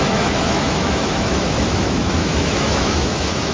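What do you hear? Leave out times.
A steady rushing noise with no tune or beat, fading slowly out.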